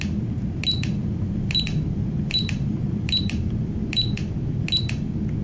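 Control-panel button on a Nitto Kohki brushless electric screwdriver pressed seven times, about once every 0.8 s, each press giving a click and a short high beep as the channel number steps up.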